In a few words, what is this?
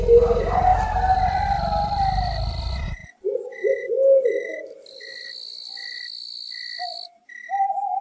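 insects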